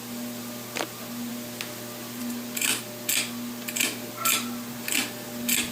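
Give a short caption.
Litex Vortex ceiling fan motor humming steadily.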